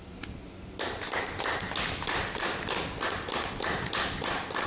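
Hands clapping in a quick, fairly even rhythm, several claps a second, starting about a second in after a moment of quiet room tone.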